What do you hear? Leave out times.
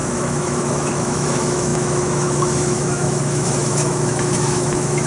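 Hot tub with its jets running: a steady pump motor hum under churning, bubbling water.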